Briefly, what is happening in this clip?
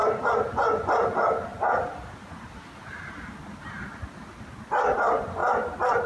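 German shepherd barking in two quick runs.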